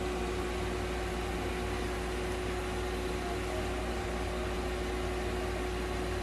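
Nebulizer and oxygen equipment of a veterinary oxygen cage running: a steady mechanical hum with one constant mid-pitched tone over an even hiss of air and mist.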